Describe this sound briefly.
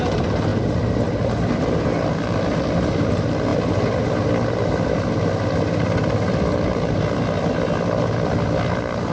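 Rescue helicopter hovering overhead, its rotor and engine running loudly and steadily.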